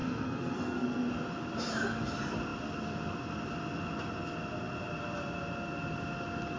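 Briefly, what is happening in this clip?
Daegu Metro Line 2 train slowing into a station and stopping, heard from inside the car: a steady rumble with a held whine and a few clicks.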